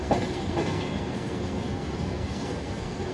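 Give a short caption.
Passenger train carriage rolling along the track: a steady rumble with irregular clacks as the wheels cross rail joints and points.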